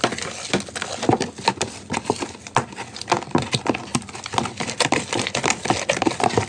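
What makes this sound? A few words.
slime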